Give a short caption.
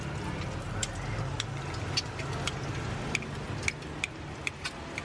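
A steady low motor-vehicle engine rumble.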